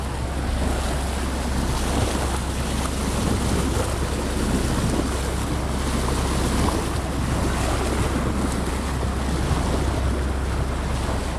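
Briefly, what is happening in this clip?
Bow wave of a sailing yacht under way, water rushing along the hull, with wind on the microphone and a steady low hum underneath.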